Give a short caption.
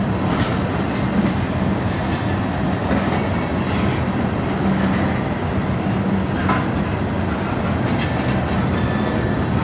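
Freight train of tank cars and covered hoppers rolling past, a steady rumble of steel wheels on rail with irregular clicks and clacks as the wheels cross rail joints.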